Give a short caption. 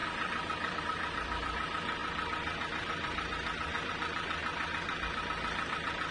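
Sawmill engine and saw running steadily without load, not cutting, with a constant high-pitched hum over an even mechanical drone.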